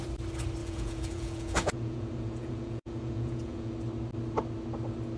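A steady mechanical hum, one constant tone over a low rumble, runs throughout. Over it come a few light clicks of a silicone spatula: once against a saucepan as pesto is stirred into pasta, then twice more near the end.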